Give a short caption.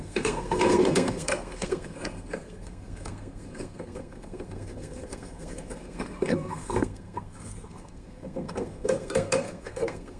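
Small screwdriver clicking and scraping on the screws of a circuit board's terminal block as wires are fastened, with short bursts of handling noise from the wires and board, in irregular clusters of clicks.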